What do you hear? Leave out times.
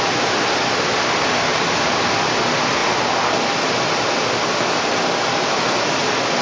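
Steady rushing noise throughout.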